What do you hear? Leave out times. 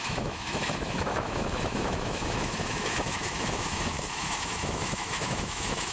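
Tractor engine running steadily while driving a tractor-mounted BCS reaper binder.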